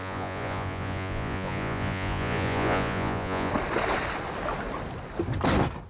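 Harbour ambience: a steady wash of waves and wind, broken by a loud sudden sound about five and a half seconds in, after which it fades away.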